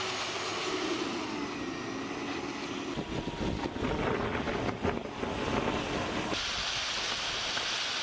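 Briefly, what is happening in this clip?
Eureka Pet Pal vacuum cleaner motor running with a steady whine over rushing air, its pitch sliding down and shifting. The sound changes abruptly several times, with stretches of rough, uneven low noise.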